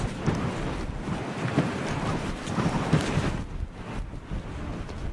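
Gusty wind buffeting the microphone, rising and falling unevenly, with a few faint knocks.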